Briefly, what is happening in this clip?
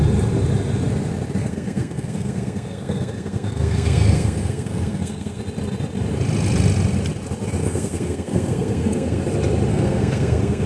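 Road and engine noise of a moving car on a highway: a steady low rumble that swells louder a few times.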